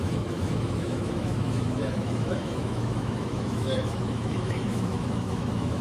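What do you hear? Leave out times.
Steady low hum with faint indistinct voices in the background.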